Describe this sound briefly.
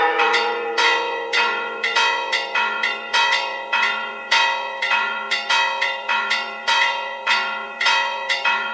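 A four-bell church peal in the Maltese festive style (mota), including bronze bells cast in 1647, 1677 and 1827.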